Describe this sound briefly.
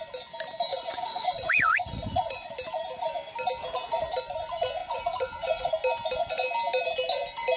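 Bells on a flock of grazing sheep clanking and jangling without pause, many bells ringing at once.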